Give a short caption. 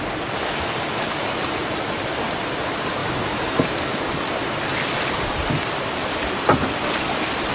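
Whitewater rapid rushing and churning around a rowed raft, a dense steady noise of turbulent river water.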